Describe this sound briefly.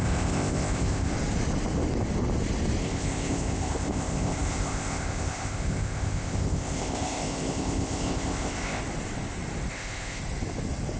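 Wind buffeting the microphone in a steady low rumble, over waves breaking and washing up a sandy beach.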